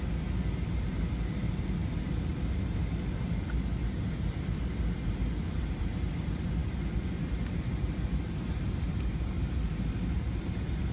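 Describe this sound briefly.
Airbus A320 cabin noise on descent: the steady rumble of the engines and rushing airflow heard from inside the passenger cabin, with a faint steady whine.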